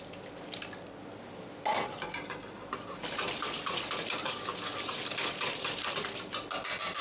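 Wire whisk beating a thin rice-flour batter in a stainless steel bowl, the wires clinking rapidly against the bowl's side. The whisking starts about one and a half seconds in and is fastest and loudest near the end.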